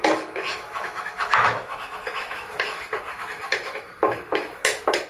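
Wooden spatula scraping and rubbing around an empty nonstick frying pan on an induction cooktop, with a few sharp taps of wood on the pan, as the water left in the pan is worked dry.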